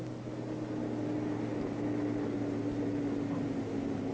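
Engines of a passing truck convoy, a steady drone with one held tone that sinks slightly in pitch while the sound grows gradually louder.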